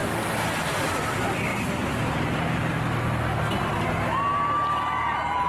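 Crowd of people chattering beside a street as cars drive past, an engine running close by. About four seconds in, a long steady car horn begins and holds.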